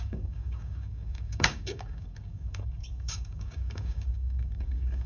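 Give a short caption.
Putty knife scraping and clicking against a window frame's trim as it is worked under an edge to pry the trim loose: light scratching with a few sharp clicks.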